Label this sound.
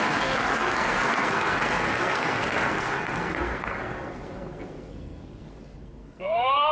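audience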